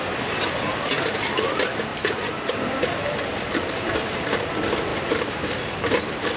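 Metal spoon and then metal tongs clicking and scraping against a stainless steel mixing bowl as fried chicken pieces are tossed in seasoning, a quick irregular run of light clinks over a steady kitchen background hum.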